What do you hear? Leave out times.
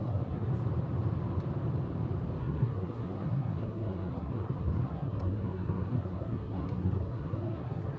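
Steady low rumble of a car driving at highway speed, tyre and engine noise heard from inside the car.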